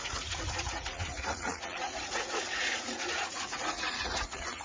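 Garden hose spraying water onto the underside of a riding mower's tipped-up seat and the battery area: a steady hissing splash.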